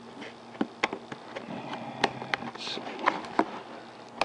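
Cutting through the security tab on a cardboard product box: a string of irregular sharp clicks and scratches, with a short scrape near the middle.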